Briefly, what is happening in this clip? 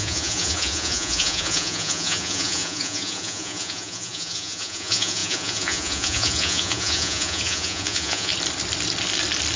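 Beetroot kola urundai balls deep-frying in hot oil: a steady sizzle full of small crackling pops.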